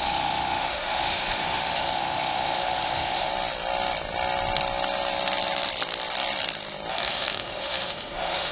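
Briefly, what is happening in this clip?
Petrol brush cutter (string trimmer) running fast while cutting grass and weeds, a continuous high engine note whose pitch dips briefly and recovers several times under load.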